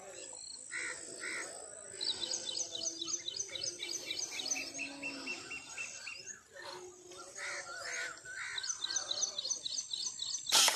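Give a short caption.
Birds calling and chirping around a pond, several different calls overlapping.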